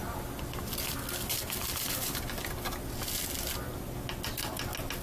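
Dry seasoning mix shaken from a foil packet into a glass measuring cup of broth: packet crinkling and seasoning pattering. Near the end comes a quick run of sharp clicks, a metal utensil tapping against the glass cup at about five taps a second.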